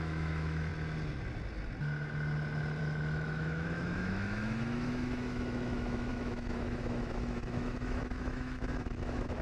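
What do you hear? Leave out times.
ATV engine running under throttle.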